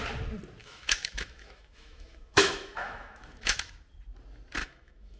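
A handful of sharp clacks and snaps at irregular intervals, about six in all. The first, at the very start, and one about two and a half seconds in are the loudest.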